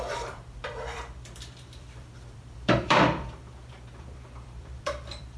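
Kitchen knife cutting leafy ora-pro-nóbis greens on a wooden cutting board: a few scattered knocks and scrapes, with one louder knock about three seconds in.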